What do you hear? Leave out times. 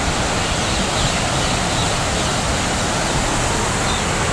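Steady outdoor hiss of wind and open-air ambience, with a few faint, scattered bird calls.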